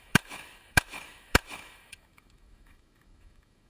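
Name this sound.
pistol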